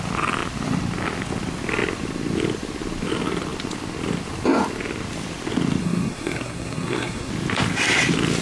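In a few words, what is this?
cat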